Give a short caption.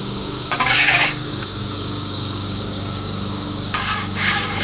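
A metal spatula scraping and clinking across a Blackstone's steel griddle top in about seven short strokes as wings are scooped up onto a plate. A steady high drone of cicadas runs underneath.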